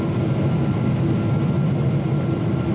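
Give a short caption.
Jet airliner cabin noise heard from a window seat beside the engine: a steady engine hum and the rush of air at cruise above the clouds.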